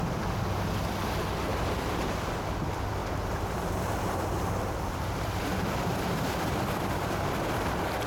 南灣頭, Bali Dist., New Taipei Cit - the waves
the waves, traffic sound
Sony PCM D50
New Taipei City, Taiwan